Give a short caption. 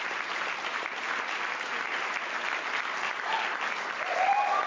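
Audience applauding steadily, a dense crowd of hand claps.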